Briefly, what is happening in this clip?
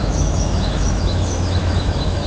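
Outdoor ambience of birds singing in series of short, high chirps that step downward, over a steady low rumble.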